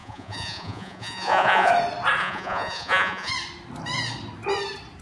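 Dog barking repeatedly: about seven short, high barks spread over some five seconds, the loudest about one and a half seconds in.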